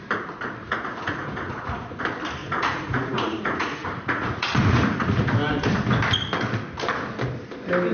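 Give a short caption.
Table tennis ball being struck by bats and bouncing on tables, many quick sharp clicks in rallies, with indistinct voices in the echoing hall.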